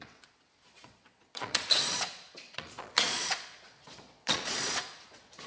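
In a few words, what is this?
cordless drill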